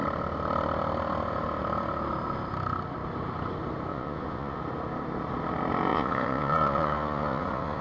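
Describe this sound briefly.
Honda CBR600 F4i inline-four sport bike engine running under way at low speed, its revs rising and falling, with the engines of the quad bikes and motorcycles riding close alongside.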